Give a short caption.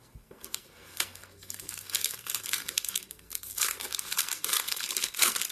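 A foil Panini Mosaic basketball card pack being handled and torn open, its wrapper crinkling.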